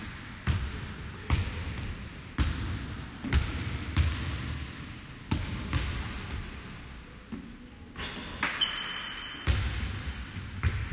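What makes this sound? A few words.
footsteps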